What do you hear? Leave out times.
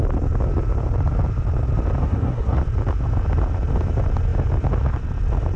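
Wind rushing over the microphone of a camera mounted on a moving motorcycle, a steady low rumble of riding noise.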